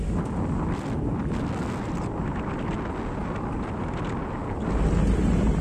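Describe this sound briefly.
Wind rushing over the microphone with the running noise of a moving open-backed vehicle.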